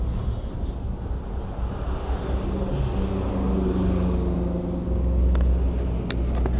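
Road traffic with a motor vehicle's engine running close by. A steady engine drone builds from about two seconds in and gets louder, with a few sharp clicks near the end.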